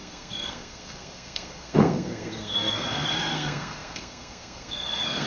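Cordless drill driving 1¼-inch screws into a wooden wind stop. The motor starts sharply about one and a half seconds in, its whine rising and falling over a couple of seconds, then runs up again near the end.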